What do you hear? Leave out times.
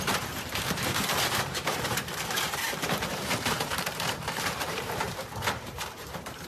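Wooden floating dock being crushed by the hull of a large motor yacht: continuous dense cracking and splintering of wood, with a low rumble underneath.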